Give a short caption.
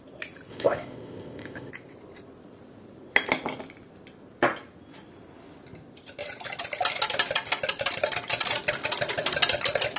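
A utensil clinking and stirring in a bowl: a few sharp taps.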